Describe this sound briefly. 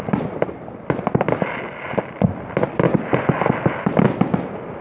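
Many fireworks going off across a city.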